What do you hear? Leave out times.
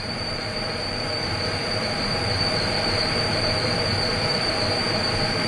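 Motorized stage drive of an EMS 7000smz2 vibrating microtome running steadily as it lowers the stage to the load position, with a constant high whine over the motor noise.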